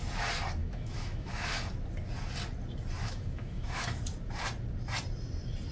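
A pet grooming brush raked repeatedly through a Jindo dog's thick coat: a series of short, scratchy brushing strokes, about one every half second or so.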